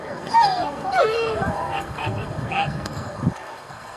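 A young German Shepherd Dog whining: two short high cries about half a second apart, each falling sharply in pitch.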